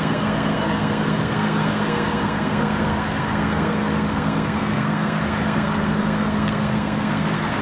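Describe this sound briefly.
Steady machinery hum with a rushing noise underneath, and a couple of sharp clicks.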